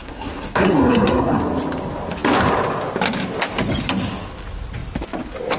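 Metal side door of a horsebox being shut: two loud bangs that rattle and ring off, about a second apart and then again, followed by several sharp clicks as its latches are fastened.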